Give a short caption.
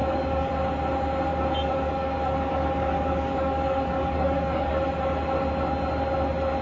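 Girder-launching gantry's machinery running steadily: a constant whine with a low hum underneath.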